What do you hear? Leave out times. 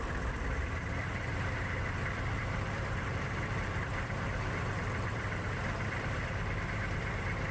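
1999 GMC 3500's 6.5 turbo diesel and drivetrain running as the pickup drives, heard from under the truck together with tyre and road noise.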